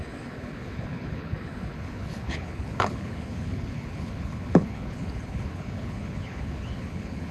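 Two sharp knocks of a metal ladle against a large aluminium cooking pan, about two and a half and four and a half seconds in, the second louder, over a steady hiss.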